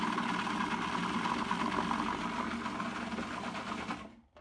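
Countertop blender running steadily as it purées chunky wet puppy food into a smooth mousse, then switching off about four seconds in. A short click follows near the end.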